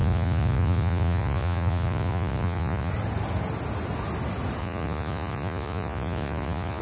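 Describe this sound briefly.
Steady high-pitched drone of an insect chorus.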